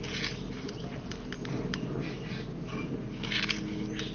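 A plastic measuring spoon scooping granulated sugar from a clay bowl and tipping it into a glass: a few short rustling scrapes, the loudest about three and a half seconds in, over a steady low background noise.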